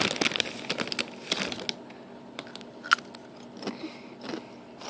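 Ruffles potato chip bag crinkling and rustling as a hand reaches in and pulls out a chip: a dense burst of crackles at the start, then scattered crackles.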